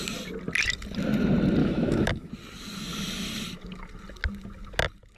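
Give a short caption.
A scuba diver breathing underwater through a regulator.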